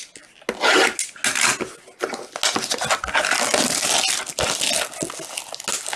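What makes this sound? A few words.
card pack wrapper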